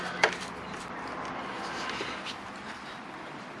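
Screwdriver tightening the pivot screw of a motorcycle clutch lever: one light click about half a second in, then only a faint steady hum.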